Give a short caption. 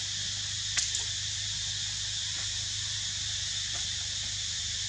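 Steady outdoor background noise: a constant high hiss-like drone and a low hum, with a couple of faint short clicks.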